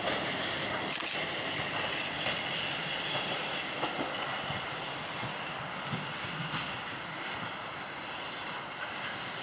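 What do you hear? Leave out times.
ČD class 810 diesel railbus pulling away and running past.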